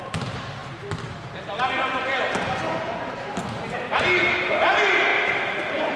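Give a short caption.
Basketball bouncing on an indoor court floor during live play, with players and coaches shouting in a large sports hall.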